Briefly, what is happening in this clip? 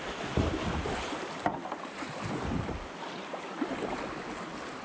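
Shallow river water rushing around a kayak with a few splashing paddle strokes.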